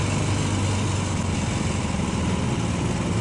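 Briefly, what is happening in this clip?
Karakat, a homemade all-terrain vehicle on big low-pressure tyres, with its engine running steadily at an even pace while it drives along a dirt track, heard from the driver's seat.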